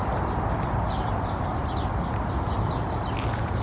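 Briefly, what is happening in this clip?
Footsteps walking along a gravel garden path, with faint bird chirps over a steady background hum.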